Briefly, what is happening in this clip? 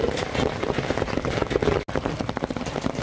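Hail coming down with rain: a dense patter of small hard hits, with sharp clicks among them.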